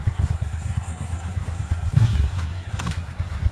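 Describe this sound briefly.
Motorcycle engine running and revving, its pitch rising and falling.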